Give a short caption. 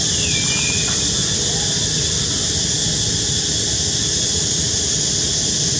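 Steady insect chorus, a continuous high buzz over a low outdoor rumble.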